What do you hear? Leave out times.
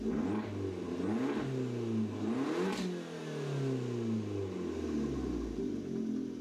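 2015 Fiat 500 Abarth's turbocharged 1.4-litre four-cylinder being revved while the car stands still: a run of quick throttle blips, each rising and dropping back.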